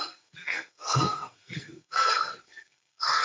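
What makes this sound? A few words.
breathing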